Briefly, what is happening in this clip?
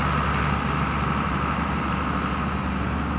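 John Deere 4850 tractor's turbocharged six-cylinder diesel running steadily as the tractor drives away, slowly getting fainter.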